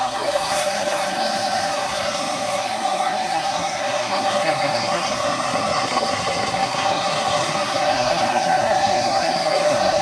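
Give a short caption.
Gas furnace draft inducer motor spinning up.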